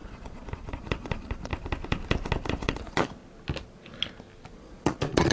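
Irregular light clicks and taps, several a second, of small tools and a circuit board being handled on a wooden desk, with a few louder knocks near the end.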